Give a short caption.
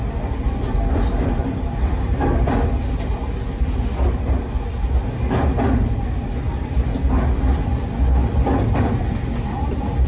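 Semboku 9300 series electric train running on the track.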